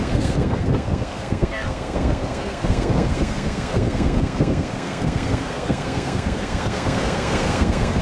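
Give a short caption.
Gusty wind buffeting the microphone, over a steady low hum from running machinery that fades in and out.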